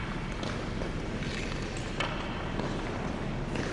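Ice skate blades scraping across rink ice and hockey sticks knocking on the ice and puck, a string of short scrapes and clacks with a sharp knock about two seconds in, over a steady hiss.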